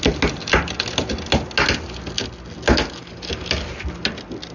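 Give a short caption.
Chain of a chain-type geode cracker clicking and creaking as it is drawn tighter around a geode, pressure building on the stone before it breaks.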